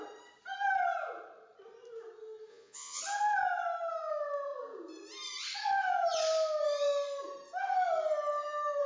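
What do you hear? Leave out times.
Great Dane howling, about seven long notes that each slide down in pitch, mixed with squeaks from dog toys being chewed.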